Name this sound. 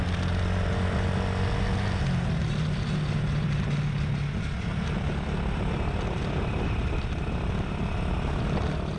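motorcycle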